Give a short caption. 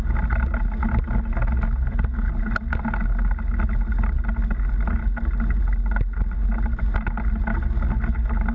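Off-road vehicle engine running steadily at low speed, a heavy continuous rumble, while the vehicle crawls over rocks with frequent knocks and jolts.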